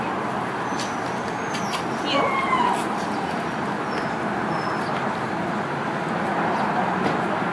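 Steady outdoor background noise with a few faint clicks scattered through it.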